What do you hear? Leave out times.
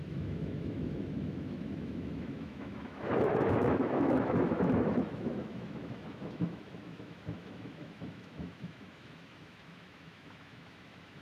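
Thunder over steady rain.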